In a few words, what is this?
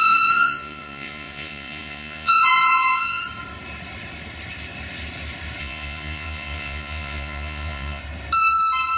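diesel locomotive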